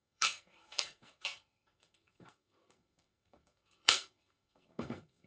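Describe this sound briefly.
Several sharp metal knocks and clatters as a metal strip and a wire-mesh cart basket are handled and knocked together.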